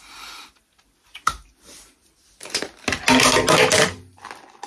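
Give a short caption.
Stiff pink plastic zip pouch being handled.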